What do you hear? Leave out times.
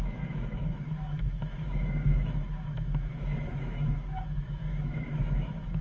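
125cc supermoto pit bike's single-cylinder engine running at a low, steady idle while the bike rolls at walking pace.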